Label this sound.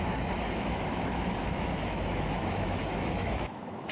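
ambience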